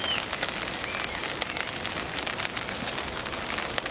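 Steady rain pattering on a camping tarp overhead, a dense scatter of small drop ticks over a constant hiss.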